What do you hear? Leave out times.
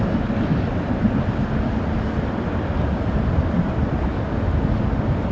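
Steady low rumble of the self-unloading lake freighter Saginaw passing, with a faint even hum through it, mixed with wind buffeting the microphone.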